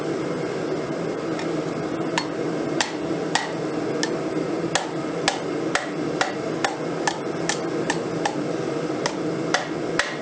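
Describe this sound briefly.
Hand hammer striking a glowing 1080 high-carbon steel railroad spike on an anvil.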